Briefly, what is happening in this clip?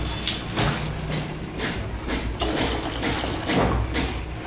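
Water pouring from a plastic cup into a steel pan of milk, with irregular knocks and clinks of the cup and pan throughout.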